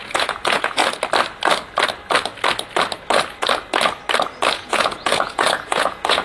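A small group of people clapping their hands together in a steady rhythm, about four claps a second.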